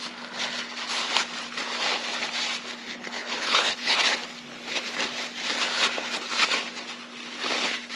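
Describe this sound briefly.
Paper towel rustling and crinkling as brass combination-lock wheels from a Diebold safe lock are wiped clean, with small sharp clicks of metal parts throughout.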